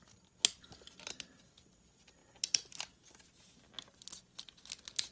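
Plastic wrap on an L.O.L. Surprise Lils toy capsule being pulled open by its tear tab: scattered crinkles and sharp crackles of tearing plastic, with a cluster around three seconds in and more near the end.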